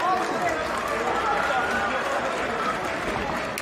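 Indistinct voices of people talking over a steady background hubbub of a crowd.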